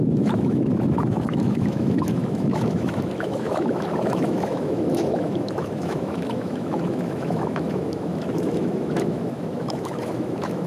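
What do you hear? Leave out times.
Paddling sounds from a kayak gliding on calm water: water lapping and dripping around the bow, with small splashes and clicks scattered throughout.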